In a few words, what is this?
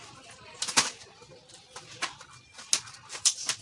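plastic parts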